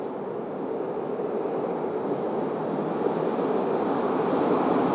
West Loop, Chicago, IL, USA - buzzzzz
High pitched buzz from meter in front of building Green Line train above.